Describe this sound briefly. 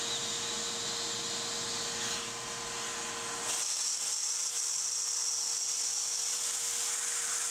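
Lego model steam engine with Brown valve gear running: a steady motor-like whir with the clatter of the plastic crosshead, rods and flywheel turning.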